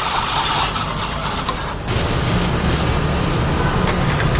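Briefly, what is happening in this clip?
Steady street ambience with a low traffic rumble.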